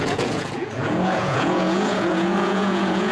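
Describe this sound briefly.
Rally cars driven hard one after another, among them a Mitsubishi Lancer Evolution X and a Ford Fiesta: engines revving high, the note climbing and dropping through gear changes, with brief lulls between passes.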